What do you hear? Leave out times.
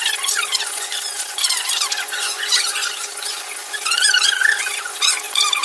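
Sped-up kitchen audio: high-pitched, squeaky chattering glides and rapid light clicks, as of a fork beating eggs in a glass bowl played fast, over a steady hum.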